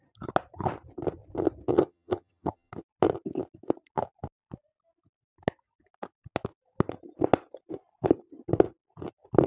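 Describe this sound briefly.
Close-up crunching and chewing of pieces of unglazed baked clay from a clay pot: gritty crunches in quick succession.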